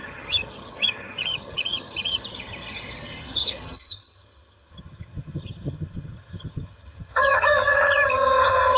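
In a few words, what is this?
rooster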